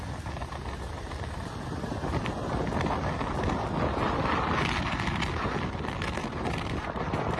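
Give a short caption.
Wind rumbling over the microphone together with road and traffic noise, recorded from a moving vehicle.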